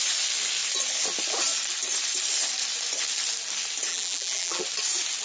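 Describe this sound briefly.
Chopped onions with garlic and ginger paste sizzling in hot oil in a metal kadai, stirred with a steel spatula that knocks and scrapes against the pan.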